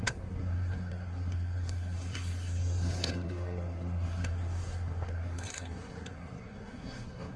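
Spinning reel cranked to retrieve the line: a steady low gear whir lasting about six seconds, with a couple of sharp clicks.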